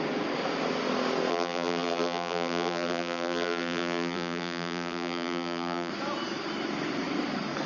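An engine passing: a steady hum that swells about one and a half to three and a half seconds in, then eases off.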